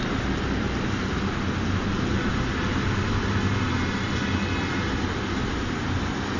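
A steady low rumble of background noise, with no distinct events in it.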